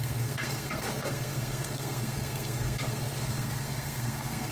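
Carne seca (dried beef) sizzling as it fries in oil in a skillet, with a few sharp clicks of a spatula stirring against the pan about a second in and again near three seconds, over a steady low hum.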